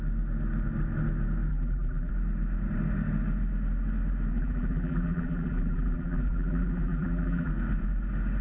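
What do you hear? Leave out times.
Ford Mustang cruising at highway speed, heard from inside the cabin: a steady engine drone mixed with road and wind noise.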